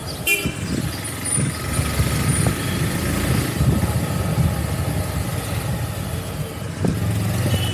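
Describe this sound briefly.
A motorbike running at low speed through a busy street, its engine a steady low rumble. Traffic horns give a few short toots.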